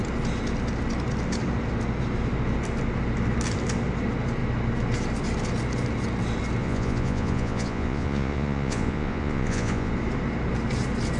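Steady low machine hum of a room, with a few faint clicks and light taps.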